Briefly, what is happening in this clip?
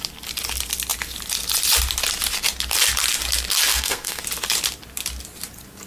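Foil Pokémon booster pack wrapper crinkling as it is torn open and handled.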